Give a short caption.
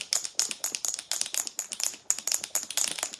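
Two marbles rattling and clicking rapidly against the inside of a jar of whipping cream shaken hard by hand to churn it into butter; the cream is still liquid, so the marbles knock about freely and loudly.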